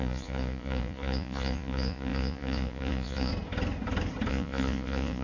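An engine idling steadily, with an even low throb and a steady higher tone riding over it.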